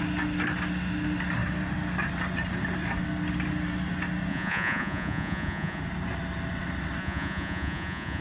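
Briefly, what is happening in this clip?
Kobelco SK200 excavator's diesel engine running steadily under load.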